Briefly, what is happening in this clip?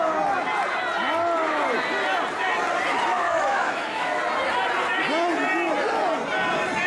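Crowd of spectators talking and shouting over one another, many voices overlapping in a steady din.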